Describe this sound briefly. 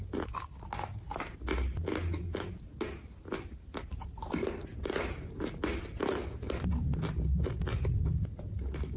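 Biting and chewing of cookies coated in chalk and clay: a rapid, continuous run of sharp crunches with low chewing thumps underneath.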